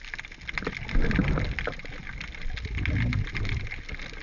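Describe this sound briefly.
Underwater sound picked up through a camera's waterproof housing: a constant fine crackle of tiny clicks.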